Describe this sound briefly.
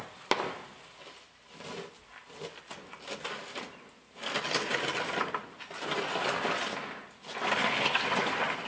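Handling of a wooden chicken-coop frame and its hinged lid: scattered sharp clicks and knocks.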